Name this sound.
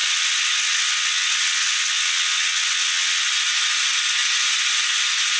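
background hiss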